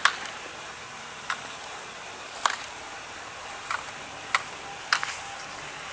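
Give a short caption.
Slalom gate poles struck by a skier running the course.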